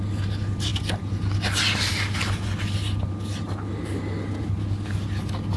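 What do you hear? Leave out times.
Pages of a thick book being turned and fanned by hand: soft paper rustles and flicks.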